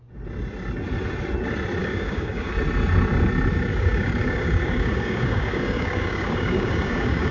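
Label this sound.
electric car motor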